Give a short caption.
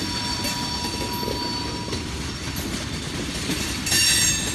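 Freight train tank cars and an autorack rolling past, a steady rumble of steel wheels on rail.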